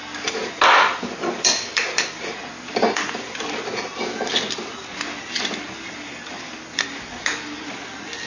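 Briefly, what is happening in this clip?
Metal clicks, clinks and taps from a brake caliper, its pads and small hand tools being handled while the pads and adjuster screws are fitted. The taps come at an irregular pace.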